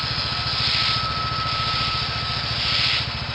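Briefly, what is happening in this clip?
Small gas engine of a pressure washer running steadily.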